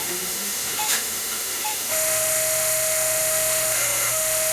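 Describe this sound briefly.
Operating-room equipment.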